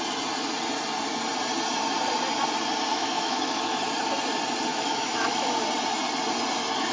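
Steady hissing rush of a gas stove burner under the cooking pot, running evenly throughout.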